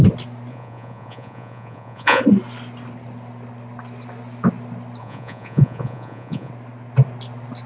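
Cat eating wet food from a stainless steel bowl: soft wet clicks of chewing and licking, with a few louder knocks, the loudest about a third of half a second in. A steady low hum runs underneath.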